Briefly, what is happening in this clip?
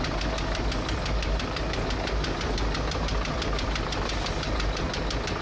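Engine of a small asphalt (tar) mixing machine running steadily under load, with a fast, even knock.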